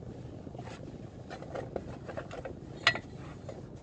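Gloved hands handling a watch's packaging: the boxes and a paper card rustling and knocking in a run of small clicks, with one sharp click about three seconds in.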